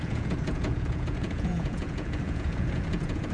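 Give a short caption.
Mercedes G-class off-roader's engine running steadily as it drives along narrow-gauge railway track, with a run of short knocks and rattles as the wheels bump over the sleepers.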